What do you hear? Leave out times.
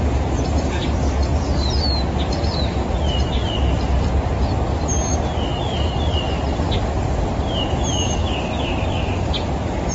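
Small birds chirping.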